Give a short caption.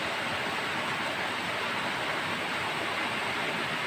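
Heavy rain falling steadily, a loud, even hiss with no breaks.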